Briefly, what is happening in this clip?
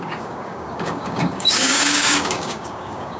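Cordless drill-driver whirring in about six short runs.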